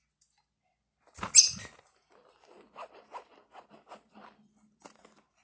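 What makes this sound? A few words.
parrot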